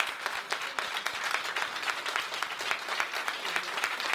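A small group applauding with dense, irregular hand claps that keep on steadily.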